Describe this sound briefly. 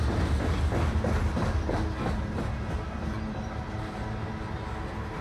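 Heavy CSX coal train rolling past, its wheels clicking over the rail joints under a steady rumble.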